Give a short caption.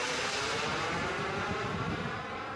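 KingTech K-45G2 kerosene gas turbine of a Mini Avanti S RC jet flying past.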